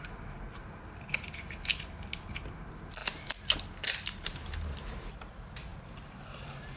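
Fingernails clicking and picking at the end of a roll of washi tape, with a cluster of sharp clicks in the middle, then a soft crackle as a strip of the tape is peeled off the roll near the end.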